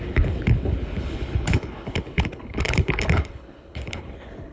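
Handling noise from a phone held against a fleece hoodie: scattered taps and rustles as the fabric rubs and bumps the microphone, with a denser rustling stretch about three seconds in before it settles.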